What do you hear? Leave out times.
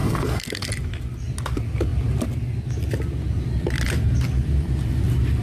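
Cardboard box being opened and plastic toy plane parts handled.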